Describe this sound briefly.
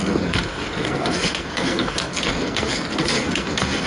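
Close-up mukbang eating sounds: mouths chewing and smacking on egg fried rice while fingers scoop and scrape rice across steel plates, making a quick, irregular run of small clicks and ticks.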